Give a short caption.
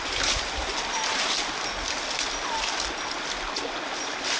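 A stream runs steadily, with dry leaves and twigs crackling as someone moves and works among them.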